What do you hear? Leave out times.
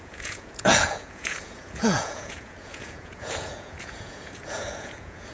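A man breathing hard while walking briskly on a trail.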